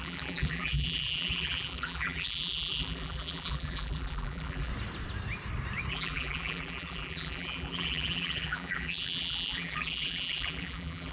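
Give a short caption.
Songbirds singing in the spring woods.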